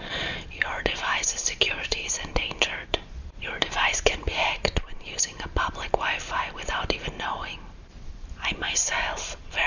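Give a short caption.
A woman whispering close to the microphone.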